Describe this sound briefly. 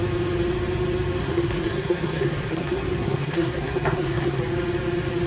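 Fishing boat's engine running steadily: a constant mechanical drone with a strong, even hum.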